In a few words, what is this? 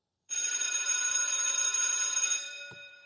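ringing tone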